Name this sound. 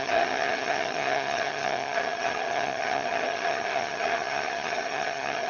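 food processor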